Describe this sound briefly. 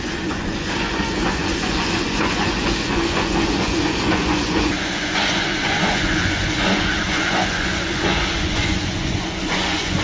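Cuban sugar-mill steam locomotive working along the track: steam hissing.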